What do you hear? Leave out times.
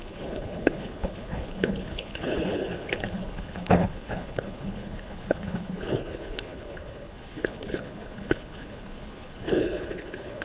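Underwater sound picked up through a GoPro housing while snorkeling over a rocky reef.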